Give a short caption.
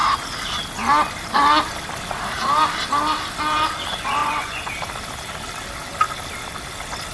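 Bird calls.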